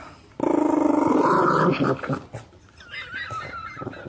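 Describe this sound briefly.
Small dog growling in two long spells.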